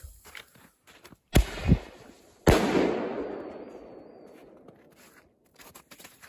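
Three Mad Dog Thundershock firecrackers going off in quick succession. Two sharp bangs come close together about one and a half seconds in, and a third follows about a second later, rolling on in a long echo.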